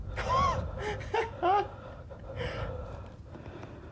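A man's short, high-pitched gasps, four in quick succession in the first two seconds, each rising and falling in pitch.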